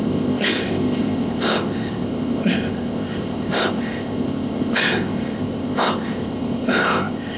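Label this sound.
breathing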